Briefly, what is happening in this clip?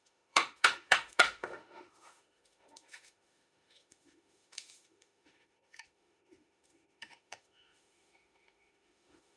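Trading cards and their packs being handled and sorted by hand, with scattered soft clicks and rustles.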